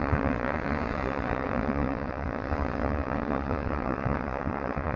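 Passenger train running across a girder viaduct, a steady rail rumble that slowly fades as the train moves away.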